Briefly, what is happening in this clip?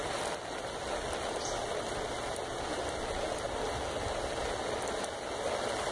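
Steady rain falling on a concrete patio, an even hiss of drops.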